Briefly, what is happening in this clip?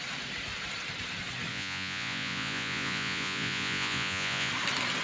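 OO gauge model diesel locomotive and its rake of TEA oil tanker wagons running on the layout's track: a steady hiss and rattle of metal wheels on rail with a faint motor hum.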